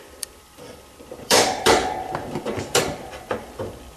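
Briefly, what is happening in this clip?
Scattered clicks and knocks with scratchy rustling.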